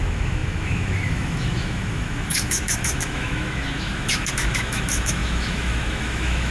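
A small bird giving two quick runs of sharp, high chirps, the first about two and a half seconds in and the second, longer one about a second later, over a steady low outdoor rumble.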